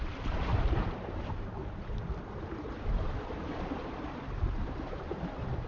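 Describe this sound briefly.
Sea waves washing against rocks, with wind buffeting the microphone.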